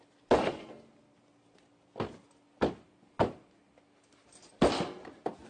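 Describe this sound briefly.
A series of about seven sharp bangs and thuds at irregular spacing.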